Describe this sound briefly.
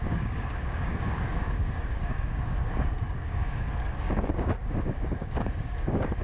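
Wind rushing and buffeting over the microphone on a moving vehicle, with a steady low rumble and drone from the vehicle underneath.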